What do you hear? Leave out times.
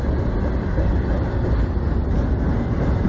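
Multi-level autorack freight cars rolling past close by: a steady, loud rumble of steel wheels on the rails.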